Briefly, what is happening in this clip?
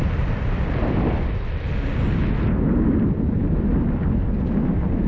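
Wind buffeting the microphone and road noise of a moving vehicle, a steady low rumble.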